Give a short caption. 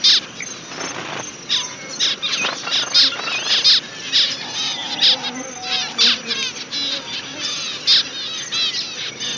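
A flock of zebra finches calling, a dense, many-voiced peeping of short calls, with now and then a brief flutter of wings.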